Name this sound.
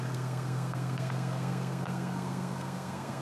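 engine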